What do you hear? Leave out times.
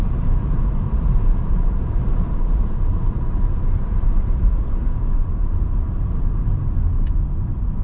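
A car driving on a paved road: a steady low rumble of engine and tyre noise, with a faint steady tone above it.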